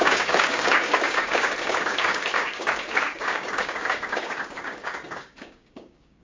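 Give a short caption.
Audience applauding.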